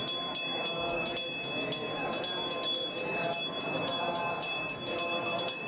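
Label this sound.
bell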